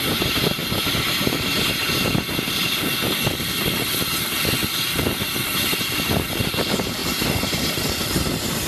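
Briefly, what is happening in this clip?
Peckett 0-4-0 tank locomotive running along the line, heard from beside its cab: a steady rush of wind on the microphone over the rumble of the wheels and running gear on the track.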